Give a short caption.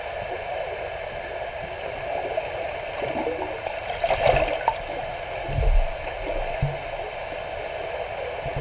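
Underwater water noise: a steady wash of moving water heard below the surface.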